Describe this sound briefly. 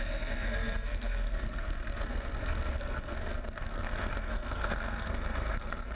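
Go-kart engine running steadily at speed through a lap, picked up by a camera on the kart's front plastic fairing, with a heavy low rumble under it.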